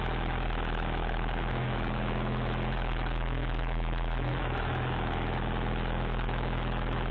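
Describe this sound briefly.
BMW R80RT's air-cooled flat-twin (boxer) engine running loud and close while riding along a road, its pitch shifting up and down several times with the throttle, under a constant rush of wind noise.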